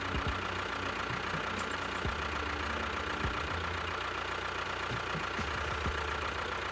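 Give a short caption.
An engine or motor running steadily, with a constant whine over it.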